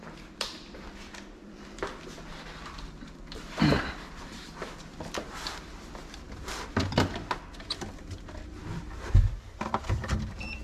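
Scattered knocks, clicks and rustles of gloved hands handling a clamp meter's test leads and circuit wires inside a cabinet, with a few louder thumps about 3.5, 6.5 and 9 seconds in, over a faint steady low hum.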